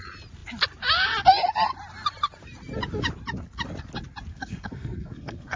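A black duck calling, with a loud squawk about half a second in followed by many short repeated calls, over steps crunching on gravel.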